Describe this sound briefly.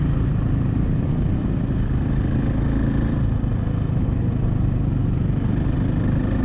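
KTM 520 dirt bike's four-stroke single-cylinder engine running steadily while riding.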